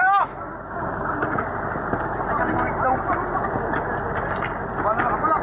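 A fishing boat's engine running steadily under a loud, short shout about a third of a second in, with a few brief knocks and voices scattered through the rest.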